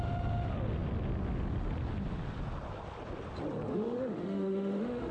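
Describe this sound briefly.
Twin SSS 2075kv brushless motors of a TFL Zonda RC speedboat running on 6S, a whine over a steady rushing noise.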